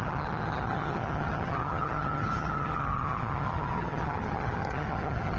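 Emergency-vehicle siren wailing: a single tone rises quickly and falls slowly, about every four seconds, over a low steady rumble of city background.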